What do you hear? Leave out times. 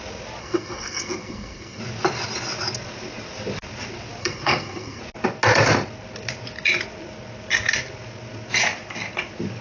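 Kitchen prep sounds: a kitchen knife tapping and scraping on a wooden cutting board.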